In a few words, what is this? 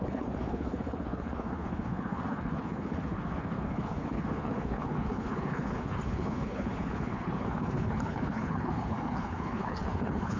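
helicopter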